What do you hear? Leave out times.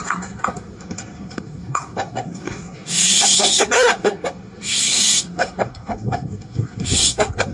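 Heera aseel chickens clucking in short, scattered calls, among many small clicks and a few brief hissing noises.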